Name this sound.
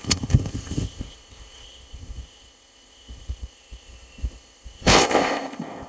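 revolver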